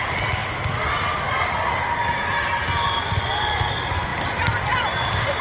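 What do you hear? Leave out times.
Indoor volleyball rally in a large gym: repeated sharp ball hits and thuds, with players calling out and spectators' voices that swell several times during play.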